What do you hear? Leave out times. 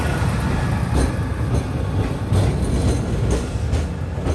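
Vintage wooden electric tram of the Sóller tramway rolling past at close range and away: a low rumble with scattered clicks and knocks from the running gear, fading as it recedes.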